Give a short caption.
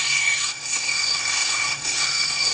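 Woodworking power tools working pine boards.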